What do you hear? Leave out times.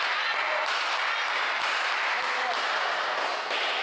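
Table tennis ball clicking off rackets and the table during rallies, under a steady din of voices.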